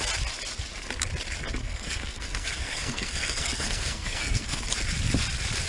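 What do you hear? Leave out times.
Mountain bike riding downhill over a dry leaf-covered dirt trail: tyres rolling through the leaves and the bike rattling with irregular clicks and knocks over bumps, with wind rumbling on the camera's microphone.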